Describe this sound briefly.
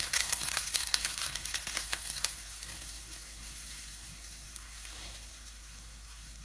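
Butter sizzling and crackling in a frying pan under a toasting bread sandwich.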